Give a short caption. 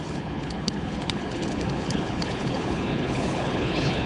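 Freight train of covered hopper wagons rolling past with its wheels clattering.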